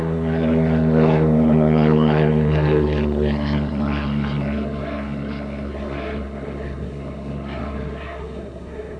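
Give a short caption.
VL Viima II biplane's Siemens-Halske radial engine and propeller droning overhead in aerobatic flight.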